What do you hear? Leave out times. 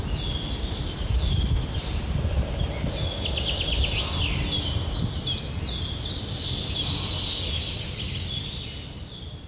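Small songbirds singing, with many quick repeated high chirps and trills, over a low rumble of wind on the microphone.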